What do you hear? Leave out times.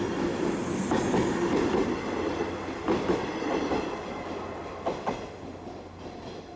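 A JR West 103 series electric train passes over the level crossing, its wheels clacking over the rail joints on a steady rumble.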